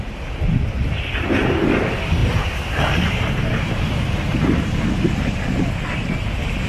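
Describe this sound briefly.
Seaside ambience: wind buffeting the microphone over a steady wash of small waves on a rocky shore.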